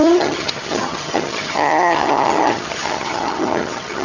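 Three-week-old border collie puppies whining: a short wavering whimper right at the start, then a longer wavering whine about two seconds in.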